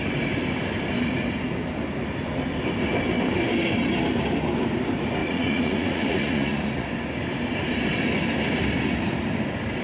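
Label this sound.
train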